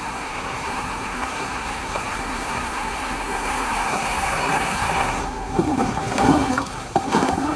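Faucet water running faintly into a small sink basin as soapy hands are rinsed under it, cutting off suddenly about five and a half seconds in as the tap is shut. A few brief wet hand sounds follow.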